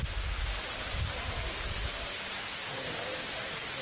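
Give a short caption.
Steady outdoor hiss.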